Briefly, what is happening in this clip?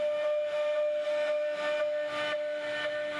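CNC router spindle running with a steady high-pitched whine while its bit cuts a relief pattern into a solid-wood door panel, with a hiss of cutting over it that rises and falls slightly as the bit moves.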